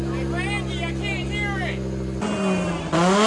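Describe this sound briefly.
Audi quattro Group B rally car's engine idling.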